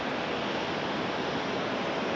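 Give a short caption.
Boeing 777's jet engines running at taxi power.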